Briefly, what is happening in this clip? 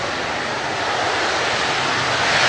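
Jet roar from the twin J79 turbojets of an F-4EJ Kai Phantom II as the jet rolls past on the ground.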